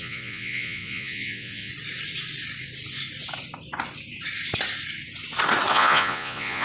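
Steady high chirring of insects in the background, then a few clicks and, about five and a half seconds in, a short loud burst of clattering as the Epson L120 inkjet printer's mechanism starts up to draw in the paper for a test print.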